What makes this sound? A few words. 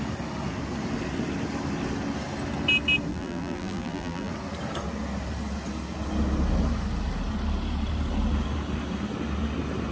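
heavy machinery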